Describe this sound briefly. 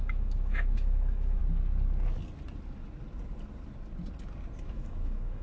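Car cabin noise while driving slowly over a rutted, muddy dirt road: a steady low rumble of engine and tyres, with scattered knocks and rattles as the car rides over the ruts.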